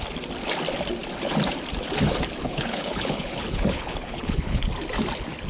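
Wind buffeting the microphone in gusts, strongest near the start and again near the end, over the splash and lapping of choppy water against the boat.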